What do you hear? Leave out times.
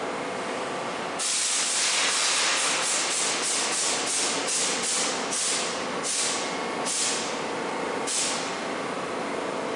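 Bombardier-built R62A subway train standing in the station, its onboard equipment giving a steady hum.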